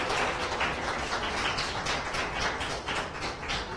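Light audience applause: many hands clapping in a dense, irregular patter that stays steady and dies away just after the end.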